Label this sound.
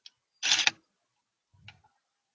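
camera shutter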